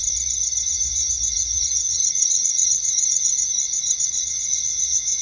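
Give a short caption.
Night insects, crickets among them, trilling steadily in a high-pitched chorus.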